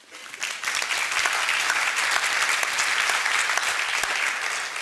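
Audience applauding: the clapping swells over the first second, holds steady and begins to fade near the end.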